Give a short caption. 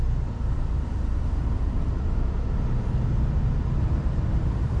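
Mercedes-Benz Actros truck cruising at a steady speed, heard from inside the cab: a constant low diesel engine drone with tyre and road noise.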